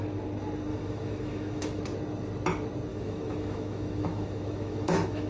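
Several short, sharp clicks and taps of small hard objects handled on a sewing-machine table, the loudest about four and a half seconds in, over a steady hum.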